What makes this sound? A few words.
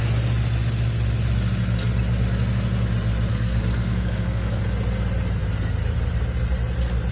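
bulldozer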